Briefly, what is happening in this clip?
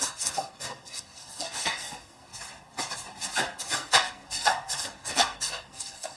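A deck of tarot cards being shuffled by hand.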